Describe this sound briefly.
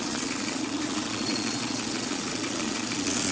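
Diesel engine of an Alexander Dennis Enviro200 single-deck bus running as the bus pulls away, with a steady rhythmic knock that is taken for rod knock.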